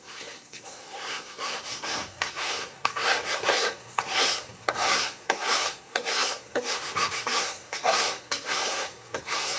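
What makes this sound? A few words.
scraper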